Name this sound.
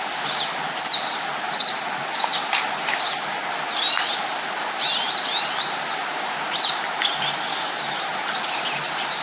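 bird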